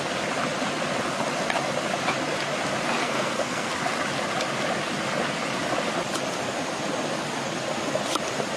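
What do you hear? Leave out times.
Steady rushing of a shallow stream.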